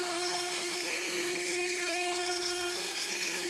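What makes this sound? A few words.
vacuum cleaner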